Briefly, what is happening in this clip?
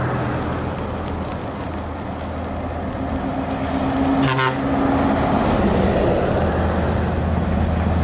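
Heavy trucks driving past one after another on a wet road: diesel engines running and tyres hissing on the wet surface.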